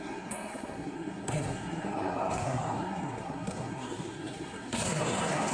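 Volleyball rally: sharp hits on the ball about once a second, four times, then a sudden burst of shouting and cheering from players and spectators about four and a half seconds in.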